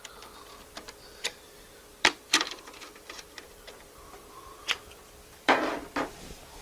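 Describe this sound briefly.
Scattered small metallic clicks and ticks of a screwdriver working screws into a circuit board in an oscilloscope's metal chassis.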